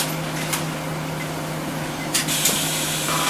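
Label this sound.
bus air brakes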